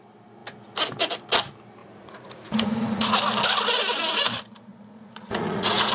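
Cordless drill driving screws into the ceiling to fasten wiring: a few light clicks, then two short runs of the motor spinning, the first lasting about two seconds and the second starting near the end.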